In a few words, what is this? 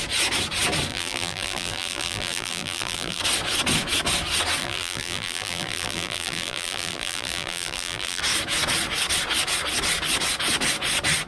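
sanding block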